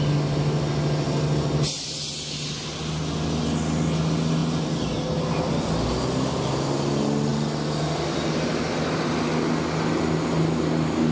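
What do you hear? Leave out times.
Diesel train engine running steadily.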